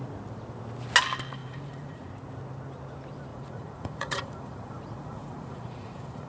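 Softball bat hitting a pitched ball once about half a second in, a sharp ping that rings briefly. Two fainter knocks follow a few seconds later.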